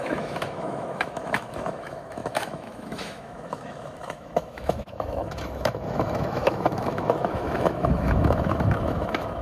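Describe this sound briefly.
Skateboard wheels rolling over concrete sidewalk joints, with sharp clacks of the board.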